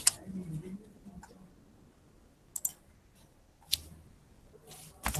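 Computer keyboard keystrokes and mouse clicks: a few scattered single clicks, then a quick run of keystrokes near the end.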